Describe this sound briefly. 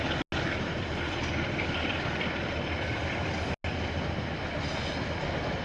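KiwiRail diesel-hauled train approaching and passing close by.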